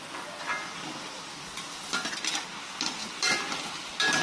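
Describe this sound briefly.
Cassava balls frying in hot oil in a wok, a quiet steady sizzle, with scattered clinks and scrapes of a metal wire spider strainer against the wok as the golden, cooked balls are scooped out of the oil.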